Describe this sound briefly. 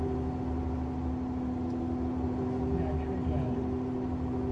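Cummins ISC diesel engine of a 2001 New Flyer D30LF city bus, with its Allison automatic transmission, heard from inside the bus.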